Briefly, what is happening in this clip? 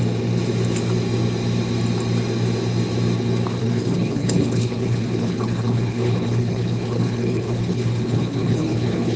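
Small plastic clicks as a Honda Civic smart key fob is put back together.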